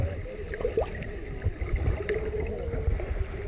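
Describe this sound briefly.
Muffled water noise heard through a submerged camera.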